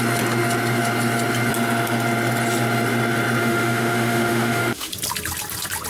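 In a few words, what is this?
meat grinder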